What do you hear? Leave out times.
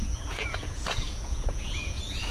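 Kitchen knife slicing a cucumber on a metal platter.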